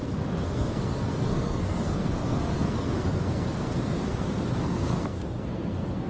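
Steady rushing of river water mixed with wind rumbling on the microphone, easing slightly about five seconds in.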